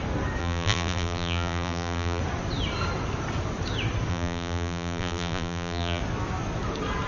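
A bird repeats a short high call that falls in pitch, five times at gaps of a second or more, over a steady low rumble. A single sharp click comes about half a second in.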